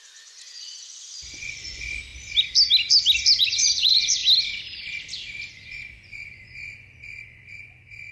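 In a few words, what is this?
bird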